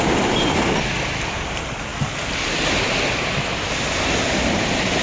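Small sea waves breaking and washing up a sandy beach, with wind on the microphone; the sound changes abruptly about half a second in.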